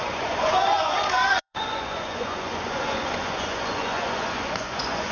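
Voices calling out across an outdoor football pitch over a steady background of traffic noise, broken by a brief dead-silent gap at an edit about one and a half seconds in; after the gap the steady traffic and crowd background carries on with only faint voices.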